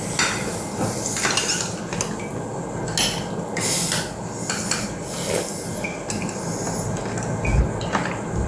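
Several faint, scattered clinks of eating utensils against plates and bowls: spoon, fork and plastic training chopsticks knocking the dishes as children eat.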